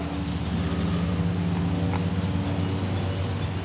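An engine or motor running steadily with an even, unchanging hum.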